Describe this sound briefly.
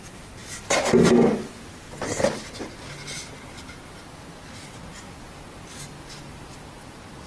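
Handling noise from a hard PLA 3D-printed piece: a few brief rubs and light taps against the hand.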